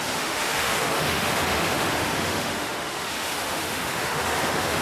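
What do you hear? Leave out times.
Ocean surf.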